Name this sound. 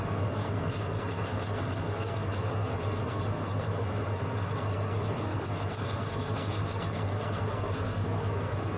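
paintbrush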